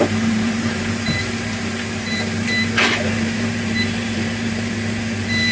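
A steady low electrical hum. Shortly before the end a multimeter's continuity beeper starts a steady high tone as the probe finds a dead short on the motherboard.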